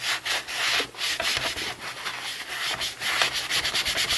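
A cloth rubs back and forth over the plastic side of an Epson WorkForce WF-2860 printer in quick, repeated wiping strokes, giving a soft, even swishing.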